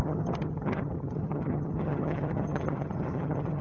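Wind buffeting a phone microphone in a moving open vehicle, a loud, rough, steady rumble with scattered crackles, with the vehicle running underneath.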